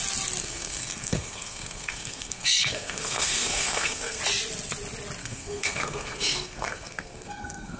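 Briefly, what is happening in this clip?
Blended green chile sauce sizzling as it is poured into a hot clay cazuela of pig's feet on a wood fire. A metal spoon clinks and scrapes against the clay as the stew is stirred, and the sizzle dies down as the sauce settles.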